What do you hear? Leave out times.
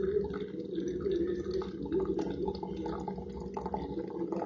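Hot water poured in a thin stream onto ground coffee in a paper filter in a plastic pour-over coffee dripper, trickling and splashing with dripping, over a steady low hum.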